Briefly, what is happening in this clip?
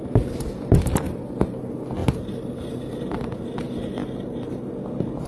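Handling noise: scattered sharp knocks and taps, about five loud ones and a few softer, over a steady low hum.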